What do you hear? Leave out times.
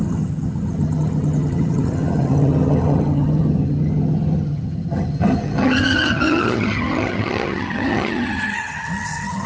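Small-block Chevy V8 in a Volvo 240 revving hard.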